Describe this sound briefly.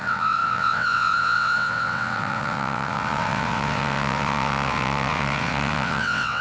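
Rear tire squealing in a burnout on a big 1960s car, with the engine held at high revs underneath.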